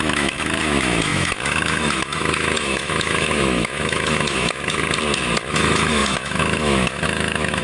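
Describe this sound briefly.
Dirt bike engine revved hard again and again, its pitch climbing and dropping in quick sweeps.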